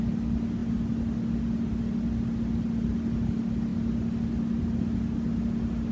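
A steady low electrical-sounding hum at one constant pitch, over a faint low rumble and hiss of background noise.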